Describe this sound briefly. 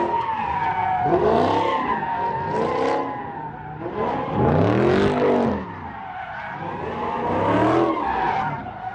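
Car tyres squealing continuously as a car spins donuts.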